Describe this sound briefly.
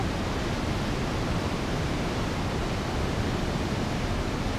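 The Mistaya River rushing through a narrow rock canyon: a steady, loud, unbroken rush of white water.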